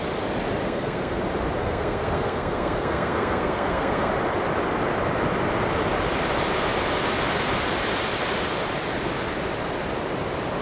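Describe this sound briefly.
Ocean surf breaking and washing up the beach, a steady rush.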